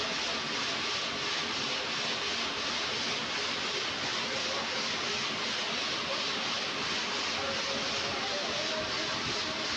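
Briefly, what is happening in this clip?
Factory machinery running in a stone-slab works: a loud, steady mechanical noise with a fast, even pulsing throughout.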